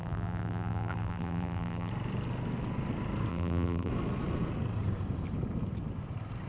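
Motorcycle engine running steadily at low speed, heard close up from the rider's seat, with an even low firing pulse.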